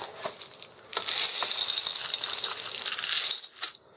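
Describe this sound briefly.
Whole roasted coffee beans poured into the clear plastic bean hopper of a Capresso CoffeeTEAM GS grinder-coffee maker, a rushing rattle of beans in three pours.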